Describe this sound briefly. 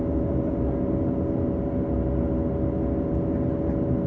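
Bombardier Dash 8 Q400's Pratt & Whitney Canada PW150A turboprop running at taxi power, heard from inside the cabin, with the aircraft taxiing on a single engine. A steady drone with several steady humming tones over a low rumble.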